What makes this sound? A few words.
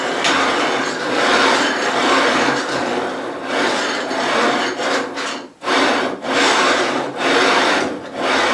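linear bearing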